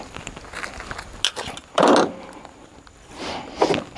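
Handling clicks as a Canik MC9 LS 9 mm pistol is readied: a sharp click about one and a half seconds in, then a louder clack half a second later. Footsteps crunching on gravel begin near the end.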